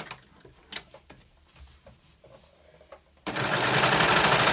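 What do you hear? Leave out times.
Overlocker (serger) stitching through folded fabric, running steadily in two runs.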